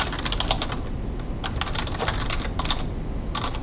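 Typing on a computer keyboard: quick runs of keystroke clicks, with a short pause shortly before the end.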